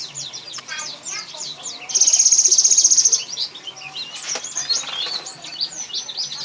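Caged cinereous tit (gelatik batu) giving its odd 'trrrrr' call: a loud, very rapid high rattle lasting about a second, starting a little over one and a half seconds in. Short high chirps and twitters run around it.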